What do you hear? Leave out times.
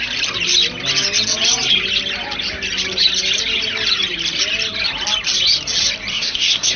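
A flock of caged budgerigars and cockatiels chattering and squawking all at once: a dense, unbroken mass of sharp chirps and calls.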